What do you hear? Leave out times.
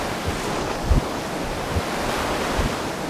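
Steady rush of ocean surf and wind, with a few short low thumps of wind on the microphone, slowly fading out.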